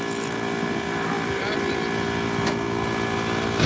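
An engine idling steadily, a constant low drone that holds the same pitch throughout.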